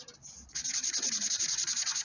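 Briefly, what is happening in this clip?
Felt-tip marker scribbling back and forth on paper, a steady scratchy rubbing broken by brief pauses.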